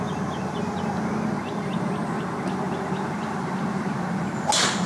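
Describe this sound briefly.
Golf club striking a ball off a tee.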